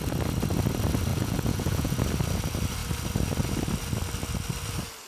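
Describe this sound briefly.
Cordless drill running steadily, spinning a twisted wire drawn against a hand-held tapered steel tool to flatten it into interlock wire.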